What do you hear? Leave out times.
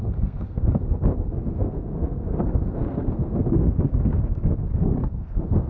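Wind buffeting the camera's microphone: a loud, uneven low rumble with irregular thumps and gusts.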